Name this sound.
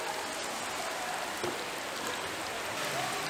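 frying oil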